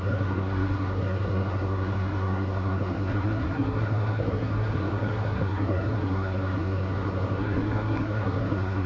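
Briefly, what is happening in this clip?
Diamond DA42-VI's twin turbocharged Austro AE300 diesel engines and propellers droning steadily in cruise, heard inside the cockpit: a deep, even hum with a few steady higher tones above it and no change in power.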